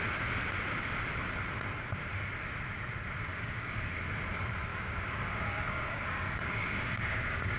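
Airflow rushing steadily past the camera of a paraglider in flight, with a few faint sharp ticks.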